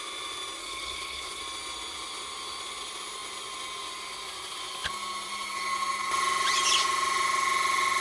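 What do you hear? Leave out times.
Vevor 5-ton 12 V electric hydraulic car jack's motor-driven pump running steadily with a whine as it raises a car.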